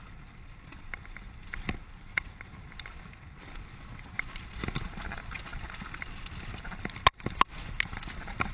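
Mountain bike descending a rocky forest trail at speed: wind rushing over the microphone, tyres on dirt and loose stones, and the bike rattling with scattered clicks and knocks as it hits rocks and roots. Two sharp knocks, the loudest sounds, come close together near the end.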